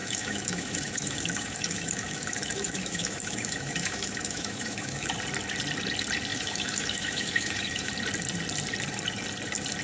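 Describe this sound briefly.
Aquarium filter outlet bubbling steadily in the tank, a constant stream of air bubbles churning the water.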